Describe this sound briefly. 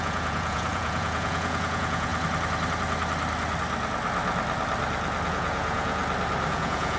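1971 Massey Ferguson 1500 four-wheel-drive tractor's Caterpillar 1160 V8 diesel running steadily at low revs as it drives slowly.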